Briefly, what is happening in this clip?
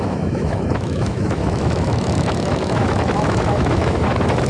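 Steady engine hum and road noise from a moving vehicle in traffic, with wind buffeting the microphone.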